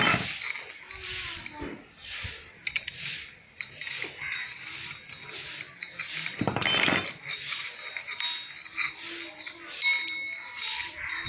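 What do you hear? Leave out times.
Steel spanner and bolts clinking against a Honda CD70 motorcycle's rear sprocket as its mounting bolts are loosened, in many short repeated strokes.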